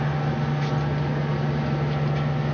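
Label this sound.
boat engine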